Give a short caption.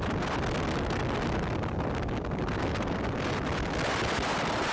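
Wind buffeting the camera microphone.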